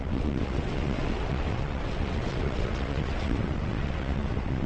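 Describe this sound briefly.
Wind buffeting a GoPro's microphone during a fast downhill bicycle ride: a steady, loud rumble with no letup.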